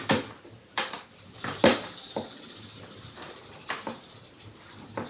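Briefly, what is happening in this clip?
Handling noise from a drum vacuum cleaner: scattered plastic clicks and knocks, about nine at irregular intervals, as its power cord is wound onto the cord hooks and its lid and latch are handled.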